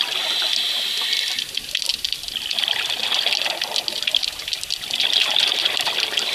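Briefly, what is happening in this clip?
Scuba diver's breathing heard underwater.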